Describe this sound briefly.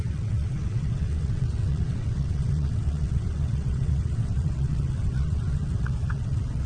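Off-road dune vehicle's engine running with a steady low rumble.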